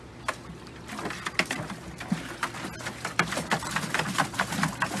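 Dog with its head down inside a plastic picnic cooler, eating or drinking from it: rapid, irregular mouth clicks that grow denser after about a second.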